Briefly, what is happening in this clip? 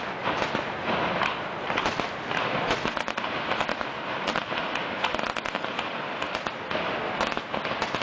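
Fireworks display: a dense, unbroken crackle of many small bursts and pops, with rising shells and their explosions overlapping at a steady level.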